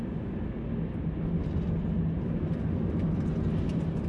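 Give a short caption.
Car driving through a road tunnel: a steady low engine and tyre drone that keeps up throughout.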